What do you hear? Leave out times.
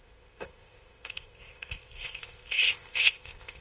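Gloved hands handling small machined aluminium model-engine parts.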